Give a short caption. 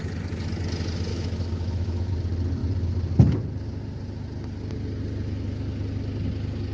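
Engine of a BAW Fenix dump truck running steadily while the hydraulic ram tips the dump body. A handful of sharp knocks stand out over the engine.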